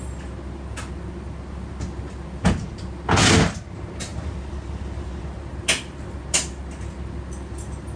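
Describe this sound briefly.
Diesel railcar's engine running steadily, heard from the driver's cab, with a few sharp knocks and clunks scattered through.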